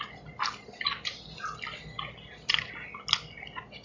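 Close-up eating sounds: a person chewing soft mac and cheese and chicken, with scattered short wet smacks and clicks.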